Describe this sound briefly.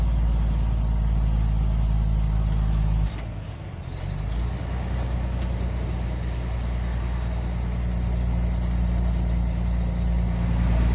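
Truck engine running at highway speed, heard from inside the cab as a steady low drone.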